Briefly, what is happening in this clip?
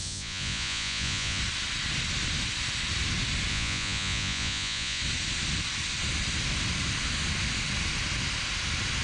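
Thermal Dynamics Cutmaster 42 plasma cutter at about 30 amps gouging a weld out of steel plate: after a soft air hiss.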